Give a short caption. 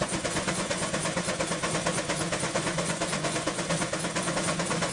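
Keck-Gonnerman steam traction engine running steadily, its engine working in a fast, even rhythm of beats.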